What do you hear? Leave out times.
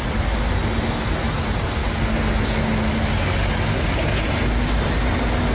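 Road traffic at a busy city intersection: cars and city buses driving past in a continuous low rumble, with a steady low hum through most of it.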